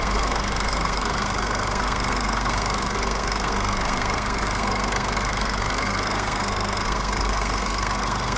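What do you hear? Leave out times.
A steady mechanical running sound with a fast, even clatter that fades in and holds level throughout.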